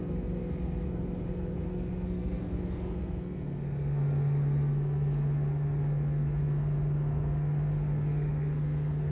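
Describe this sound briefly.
2003–04 Ford Mustang SVT Cobra's supercharged 4.6-litre V8 running at a steady highway cruise, heard from inside the cabin.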